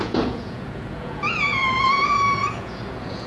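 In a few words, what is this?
cat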